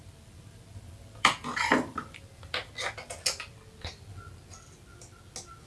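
Light clicks and knocks of small LED boards, wires and a lamp driver board being handled and set down on a wooden workbench, in a quick cluster from about one and a half seconds in. A faint high tone repeats several times near the end.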